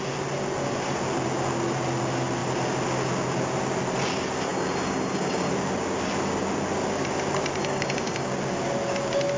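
Diesel engine of a route bus running steadily while the bus drives on, with road noise, heard from inside the cabin. A brief higher tone comes in near the end.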